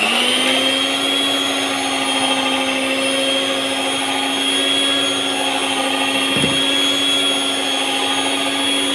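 Five-speed electric hand mixer switched on, its motor whining up to speed within a moment and then running steadily as the beaters whip eggs into creamed butter and sugar. A brief knock about two-thirds of the way through.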